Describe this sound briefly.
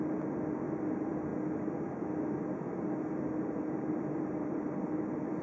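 Steady jet engine drone and rumble of an Airbus A320 taxiing, heard from inside the cabin, with a constant low hum under the noise and no rise in power.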